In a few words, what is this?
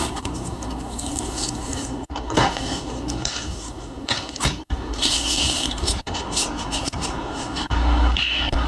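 diamond painting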